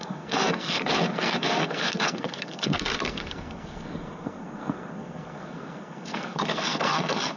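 Curved hand pruning saw cutting through a dead tree limb in quick back-and-forth strokes, in two runs of sawing with a pause between. A single sharp knock about two and a half seconds in.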